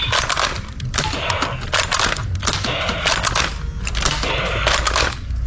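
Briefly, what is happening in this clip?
Toy foam-dart blaster firing repeatedly.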